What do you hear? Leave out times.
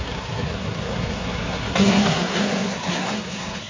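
Zenoah SR110-1 11-horsepower engine chipper-shredder running steadily.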